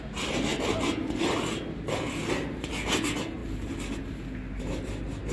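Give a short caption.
Metal tip of a correction pen scratching and rubbing across a rough painted wall in quick strokes as a tag is written.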